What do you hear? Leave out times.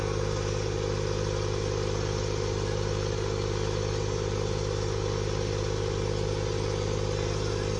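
Diesel engine of an L&T-Komatsu hydraulic excavator running at a steady speed while it blows out dense white exhaust smoke. The note holds even in pitch and level throughout.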